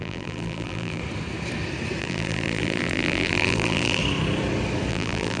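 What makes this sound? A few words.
background noise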